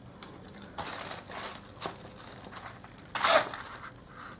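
Plastic snack-bar wrapper crinkling as it is handled, in a few short rustles, the loudest about three and a half seconds in.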